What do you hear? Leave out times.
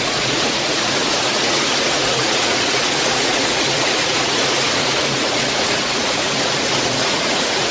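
Steady rushing of flowing water, an even hiss that holds constant throughout, with a faint low hum underneath.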